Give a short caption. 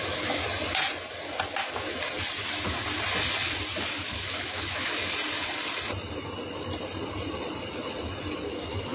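Chicken and vegetables sizzling in hot oil in a nonstick wok as they are stir-fried, with a few sharp knocks of the spatula against the pan, two of them louder than the rest.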